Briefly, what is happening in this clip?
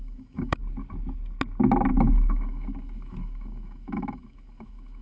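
Knocks and clatter as people move about and climb out of a moored inflatable flying boat whose engine is off.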